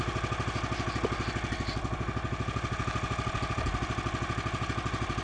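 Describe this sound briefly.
Gasoline engine of a Woodland Mills HM126 portable bandsaw mill idling steadily while it warms up. A few brief knocks of timber being handled on the mill bed.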